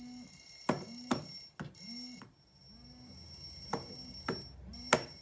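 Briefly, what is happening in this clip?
Smartphone alarm ringing.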